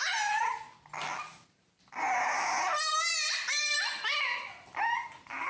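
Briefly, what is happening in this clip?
Dog whining and yipping in a series of short cries that rise and fall in pitch.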